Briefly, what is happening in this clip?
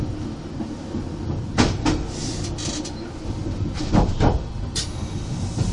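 Stadler GTW 2/6 electric railcar running, a steady rumble heard from on board.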